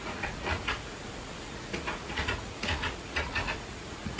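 Skip-blade rotary cutter rolled along a fabric edge on a cutting mat, perforating it for crochet stitches: a string of faint clicks at an uneven pace.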